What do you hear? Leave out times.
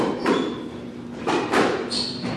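Squash rally.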